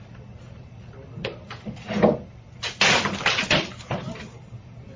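Low room hum, then from about a second and a half in a run of knocks and bangs on an office desk and computer, with a heavier thump, then a dense burst of loud banging and clattering a little past halfway.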